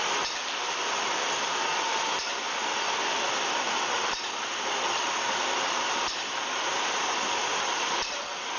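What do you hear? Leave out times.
Tea bag inner-and-outer packing machine running.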